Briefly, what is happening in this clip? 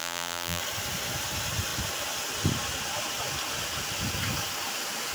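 Water spraying from an overhead pipe frame and splashing steadily into a concrete tank, a continuous even hiss, with a few soft low thumps scattered through it.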